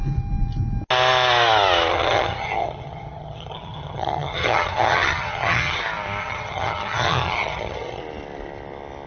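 A small engine revving up and down over and over, starting abruptly about a second in and fading toward the end.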